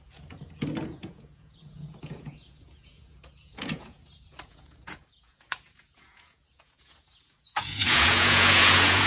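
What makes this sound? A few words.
pressure washer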